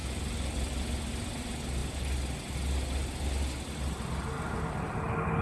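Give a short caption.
Outdoor ambience: a steady low rumble under a constant hiss.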